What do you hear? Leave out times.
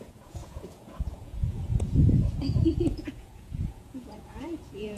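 Dogs playing, with brief dog vocal sounds, under indistinct voices of people talking.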